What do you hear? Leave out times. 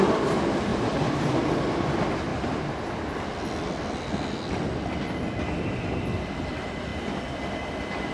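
Electric multiple-unit passenger train running over pointwork, its wheels clattering over the rail joints.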